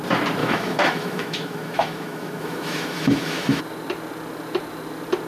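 A few knocks and clunks, the loudest about three seconds in, then light clicks about every half second as the touchpad buttons of an electric range's oven control are pressed to set the oven temperature.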